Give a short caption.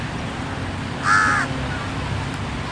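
A crow cawing.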